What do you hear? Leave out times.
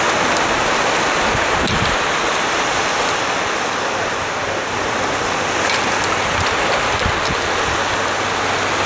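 Sea water washing and breaking around rocks: a steady rushing of small waves, with a few sharp clicks.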